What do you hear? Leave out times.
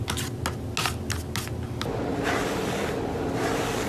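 Small plastic clicks and taps as hair dye is squeezed from a tube into a plastic tray and stirred with a tint brush.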